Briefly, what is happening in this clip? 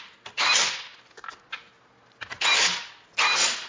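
A power tool run in about nine short spurts, each dying away quickly, spinning the engine mount nuts back on.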